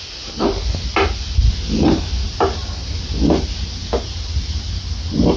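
Knife cutting down through a stack of rolled khinkal dough rounds onto a floured wooden board: about eight soft knocks of the blade on the wood, unevenly spaced.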